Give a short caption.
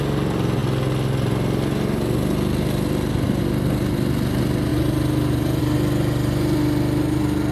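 Prime Mover LS70 skid steer loader's engine running steadily as the machine drives and turns.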